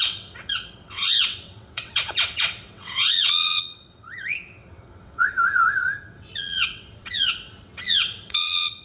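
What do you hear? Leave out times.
Rose-ringed parakeet (Indian ringneck) calls.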